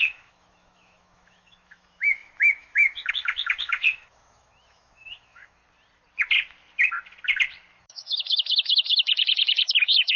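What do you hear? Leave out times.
A songbird singing fast trilled phrases separated by short pauses.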